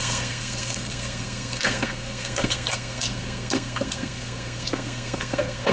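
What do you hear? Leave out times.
Scattered light knocks and clicks of small objects being handled and set down on a worktable, about a dozen in all.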